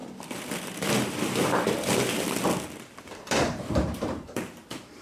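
Hollow plastic ball pit balls rustling and clattering against each other as they are stirred and thrown, with a sharper knock about three and a half seconds in.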